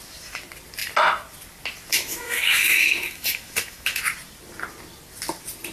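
Lime being squeezed in a plastic hand-held lime squeezer over a bowl of sliced cucumber: a sharp click about half a second in, a soft hiss of juice being pressed out near the middle, and a few small clicks and taps.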